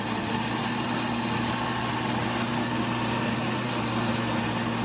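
Electric blender running steadily at full speed, blending guajillo chiles with ground spices into the birria sauce.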